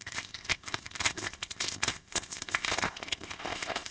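Foil wrapper of a Garbage Pail Kids trading-card pack crinkling and tearing as hands peel it open: a rapid, irregular run of sharp crackles.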